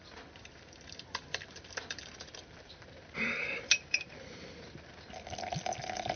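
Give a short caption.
Thick blended tomato purée pouring from a plastic blender cup into a pot.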